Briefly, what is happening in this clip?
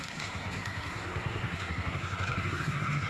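A low steady engine rumble, with a faint wavering whine above it.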